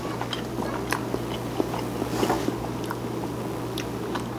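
A man chewing a mouthful of fried egg and rice, with small scattered clicks, over a low steady hum.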